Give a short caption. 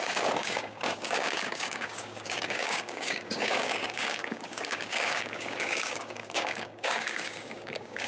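Pink butcher paper crinkling and rustling with irregular sharp crackles as it is folded and pulled tight around a smoked brisket, over a faint steady low hum.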